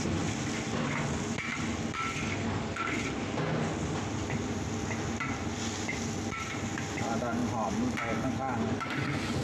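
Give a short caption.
Sliced shallots sizzling in hot oil in a wok, stirred with a metal spatula and ladle that scrape and clink against the wok many times.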